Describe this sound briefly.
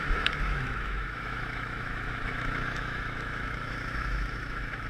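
Off-road vehicle engine running under throttle while riding over sand, heard through a helmet-mounted camera with wind rushing past.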